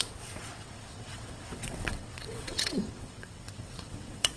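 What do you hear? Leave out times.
Handling noises: rustling and scattered clicks and knocks as a man gets down onto cardboard on the floor and handles a flashlight and hand tools.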